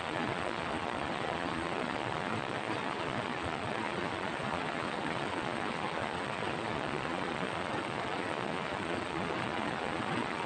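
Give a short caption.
Shallow river water rushing steadily over rocks and stones, an even hiss with no pauses.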